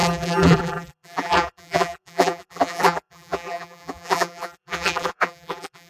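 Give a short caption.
Plastic toiletry bottles, jars and packets being set down and shuffled into a clear plastic organizer bin on a counter.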